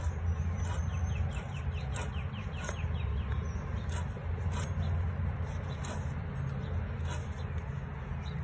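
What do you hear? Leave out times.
Rear wheel hub of a 2004 Toyota Prius spun by hand, with a low steady rumble that swells and fades, from a rusty wheel bearing that is hard to turn. Birds chirp in short runs in the background.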